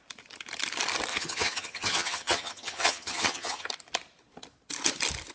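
Brown packing paper and plastic food packaging crinkling and rustling as they are handled: a dense run of crackles for about four seconds, then a brief lull and a couple of short rustles near the end.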